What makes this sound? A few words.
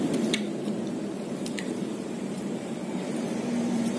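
engine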